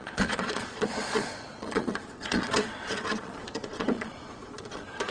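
Scattered small plastic clicks and taps at uneven intervals as hands and a screwdriver work at an old Nest thermostat base plate, releasing its wires.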